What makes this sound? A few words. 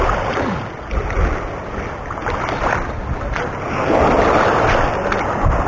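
waves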